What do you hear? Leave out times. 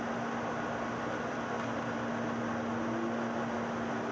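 Running noise of a Meitetsu 6000 series resistance-controlled electric train.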